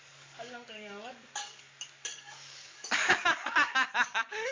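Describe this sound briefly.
Metal fork clinking and scraping in a stainless steel pot of noodles, in a few separate clicks.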